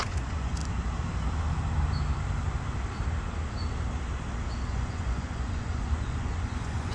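Steady low outdoor rumble with no distinct event, with a faint click just after the start.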